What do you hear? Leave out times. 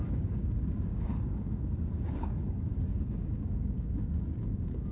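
Steady low rumble of a car's engine and tyres on the road, heard from inside the cabin while the car drives along towing a caravan.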